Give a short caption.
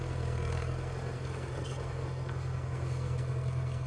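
Diesel engine of a Cat D4C crawler bulldozer running as it pushes dirt.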